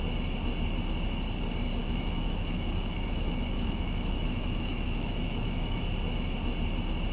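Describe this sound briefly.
Crickets and other night insects chirping steadily in a continuous chorus, over a low background hum.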